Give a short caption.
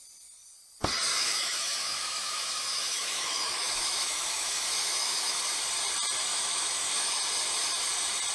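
Brazing torch flame hissing steadily while a copper refrigerant line joint on an evaporator coil is heated and brazed.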